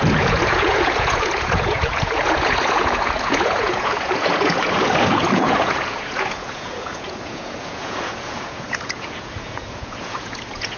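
Paddles dipping and swishing through calm water beside a small paddled boat, with splashing and trickling. About six seconds in the strokes stop and only faint drips are left.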